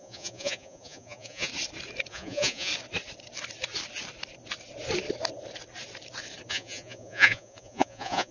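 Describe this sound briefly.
Glossy slime being squeezed and stretched by hand, giving rapid crackling and popping clicks in several bursts as the air pockets in it break.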